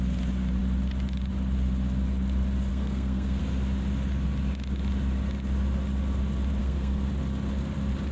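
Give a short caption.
Car engine and road noise heard from inside the cabin while driving.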